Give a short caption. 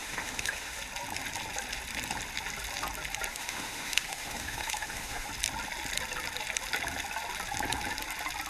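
Scuba diver breathing through a regulator underwater.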